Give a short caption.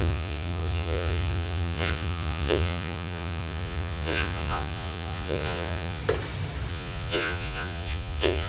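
Chicken being stirred in a metal pan over a firewood stove.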